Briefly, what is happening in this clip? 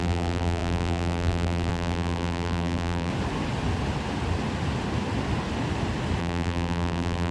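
Waterfall rushing, a steady even roar of falling water.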